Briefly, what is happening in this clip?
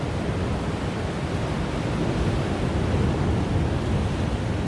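Heavy sea surf crashing on and washing over a rocky shore of dark volcanic boulders.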